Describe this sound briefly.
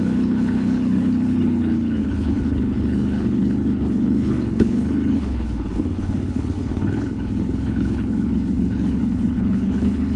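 ATV engine running, its revs rising and falling several times with throttle.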